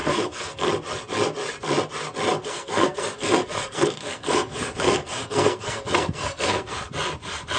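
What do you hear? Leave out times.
Electric scroll saw running steadily as a small piece of wood is fed through its blade.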